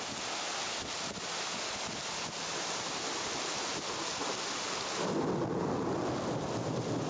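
Heavy rain pouring down in a thunderstorm deluge, a dense steady hiss. About halfway through, the hiss thins at the top and a louder, deeper rumble takes over for a couple of seconds before the plain rain noise returns.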